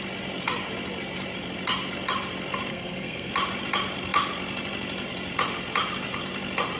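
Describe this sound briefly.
Two-stroke chainsaw cutting into an oak.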